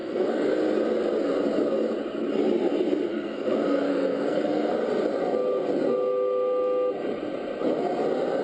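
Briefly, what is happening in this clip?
Steady engine-like running from a 1/10-scale RC Defender D90 crawler, its pitch slowly rising and falling as it drives.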